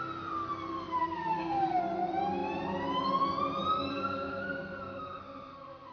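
A wailing siren. Its pitch falls slowly, rises again over a few seconds, and starts to fall once more, over a steady low drone.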